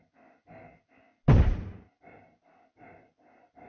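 A person panting heavily in a steady rhythm, about two to three breaths a second, like a player running hard. About one and a half seconds in comes a single loud thud that dies away over about half a second.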